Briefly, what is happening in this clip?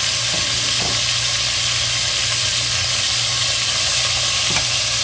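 Chicken pieces sizzling as they fry in hot oil in a stainless steel pot: a steady, loud hiss with faint scattered crackles.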